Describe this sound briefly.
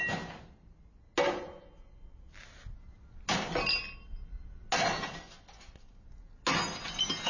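Hammer blows smashing the glass of a CRT television's picture tube.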